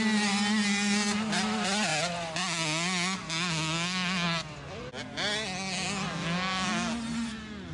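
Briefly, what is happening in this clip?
Dirt bike engines revving up and down as the bikes ride a motocross track, their pitch rising and falling through gear changes, with more than one bike heard at once.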